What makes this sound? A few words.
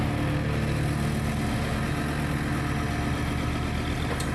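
tractor engine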